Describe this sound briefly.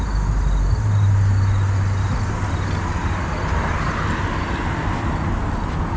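Road traffic: cars passing one after another on a multi-lane road, each swelling and fading as it goes by.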